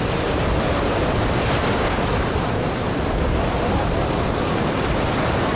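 Steady wash of sea water and waves with wind buffeting the microphone.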